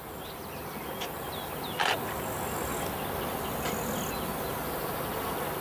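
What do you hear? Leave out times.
Insects chirping.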